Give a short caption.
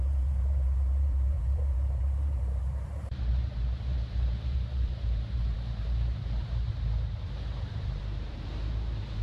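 Wind buffeting the microphone on a fishing boat under way, over the boat's engine running and the rush of its churning wake.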